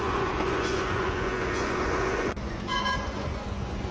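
Road traffic noise with vehicles running, and a vehicle horn giving one short toot about three seconds in.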